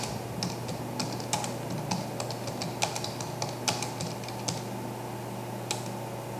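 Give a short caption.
Typing on a computer keyboard.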